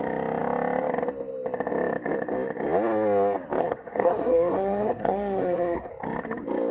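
Small dirt bike engine running while being ridden, its pitch climbing and falling several times in the middle as the rider works the throttle through the gears.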